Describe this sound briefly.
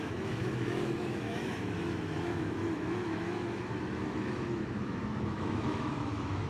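Steel-block V8 engines of limited late model race cars running laps on a dirt oval, a steady, continuous engine drone with the pitch wavering as cars pass and go round the turns.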